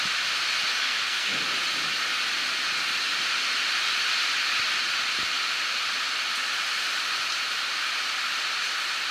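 Heavy storm rain pouring down, a steady dense hiss.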